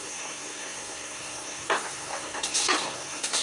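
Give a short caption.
Climbing robot running on a wall: a steady air hiss with a faint high whine throughout.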